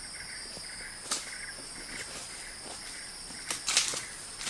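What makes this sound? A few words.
footsteps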